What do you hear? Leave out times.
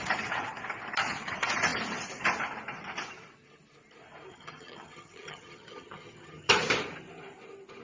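Loud, steady noise from a light piston helicopter whose main rotor blades have broken apart, still running on the ground.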